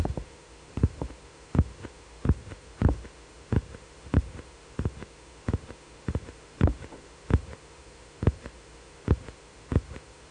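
Fingers tapping and swiping on a phone touchscreen, picked up by the phone's own microphone as soft thumps about twice a second, irregularly spaced. A faint steady hum runs under them.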